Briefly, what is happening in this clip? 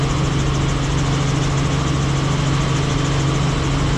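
Helicopter engine and rotor running steadily in flight: a constant loud drone with a strong low hum.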